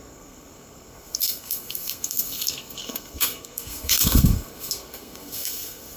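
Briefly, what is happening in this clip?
Graphics card packaging being handled.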